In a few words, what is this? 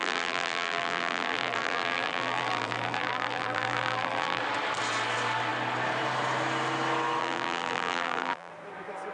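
race car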